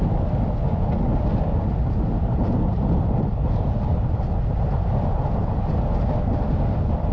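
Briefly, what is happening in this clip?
Steady wind rushing over the microphone of a bicycle being ridden at speed.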